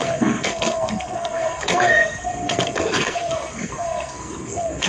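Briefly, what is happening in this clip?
A bird calling over and over in short dipping notes, with scattered sharp knocks and clicks from handling bananas and a machete.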